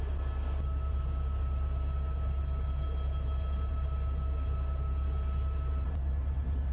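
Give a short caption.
Helicopter cabin noise in flight: a loud, steady low drone from the rotor and engine, with a few steady high-pitched whining tones over it.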